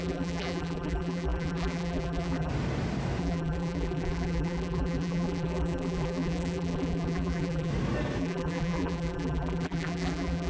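Woodworking machinery running with a steady, loud hum and noise, with a few brief clicks on top.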